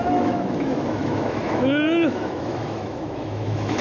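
Skateboard wheels rolling over a concrete floor in a continuous rough rumble, with a person's short rising-and-falling shout about two seconds in.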